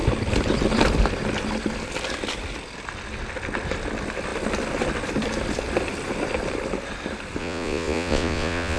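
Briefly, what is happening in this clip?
Mountain bike riding down a trail: tyres rolling over dirt and stones, with frequent rattling knocks from the bike, and wind rushing over the microphone.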